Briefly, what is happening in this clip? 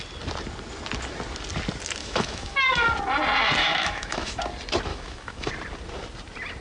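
Footsteps and handling on dry dirt and leaf litter.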